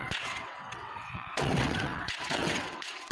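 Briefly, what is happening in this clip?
Black-powder long guns fired one after another in a ragged volley: about ten loud shots at uneven intervals, each with a short echo.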